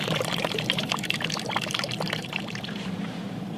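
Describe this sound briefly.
Liquid being poured.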